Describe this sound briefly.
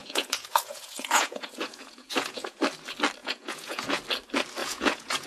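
Crunching and chewing of crispy Korean fried chicken, bite after bite, with many sharp crackles from the fried batter.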